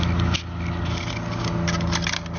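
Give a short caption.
Metal clicks and clinks as a band-type piston ring compressor, its steel band and ratchet, is handled and fitted around a piston, over a steady low hum.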